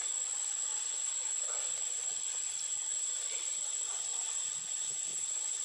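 Steady, high-pitched insect chorus droning without a break in tropical forest, with a few faint ticks.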